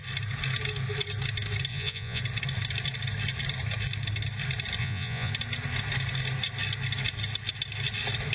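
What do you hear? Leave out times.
Off-road race truck's engine running steadily at speed, heard from inside the cab, with wind noise and constant rattling and clatter over the dirt course.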